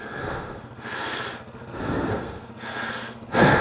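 Yamaha TW200's air-cooled single-cylinder four-stroke engine idling steadily with the fuel tap shut, running on the fuel left in the carburettor. Loud breathy hisses come over it about every second and a half, the loudest near the end.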